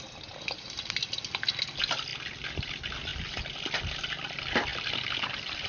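Raw chicken pieces frying in hot oil in a wok: a steady sizzle and crackle with many sharp pops as more pieces are dropped in.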